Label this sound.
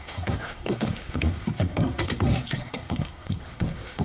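footsteps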